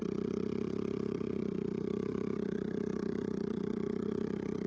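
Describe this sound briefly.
Small Honda step-through motorcycle's single-cylinder engine running steadily as it is ridden through mud.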